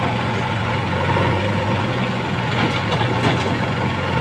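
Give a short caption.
Diesel engines of a JCB 3DX backhoe loader and a tractor running steadily at close range while the backhoe loads soil into the tractor's trolley.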